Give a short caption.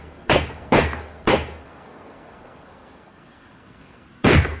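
Sea waves and wind running as a steady wash.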